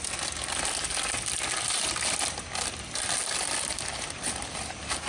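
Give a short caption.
Plastic snack wrappers crinkling in irregular bursts as they are handled.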